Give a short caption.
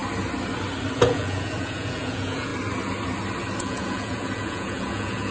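Vegetables and lentils frying in a saucepan on the stove, a steady sizzle.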